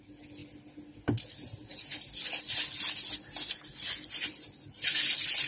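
Plastic bubble-wrap bags crinkling and rustling as hands handle speaker parts in a cardboard box. It starts with a click about a second in and gets louder near the end.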